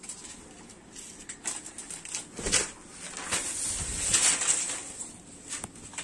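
Cotton saree fabric rustling and being handled as it is spread out, with scattered clicks and the loudest rustles about halfway through.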